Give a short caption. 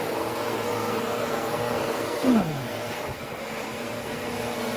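Steady machine hum with a constant pitch and overtones, like a running motor.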